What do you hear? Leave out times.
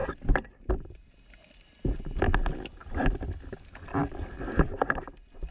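Underwater audio.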